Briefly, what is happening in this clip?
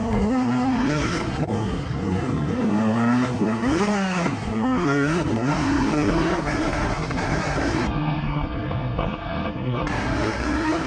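KTM motocross bike engine revving hard and backing off again and again, its pitch climbing and dropping with each run through the gears, heard from on the bike while it is ridden round a dirt track.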